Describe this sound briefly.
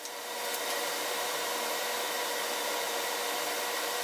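Track saw running along a Festool guide rail, trimming the edge of a hardwood end-grain cutting board: a steady, fairly quiet whir with a held hum, broken by several abrupt cuts.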